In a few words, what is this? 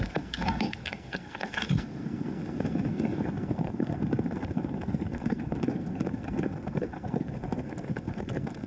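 wildebeest hooves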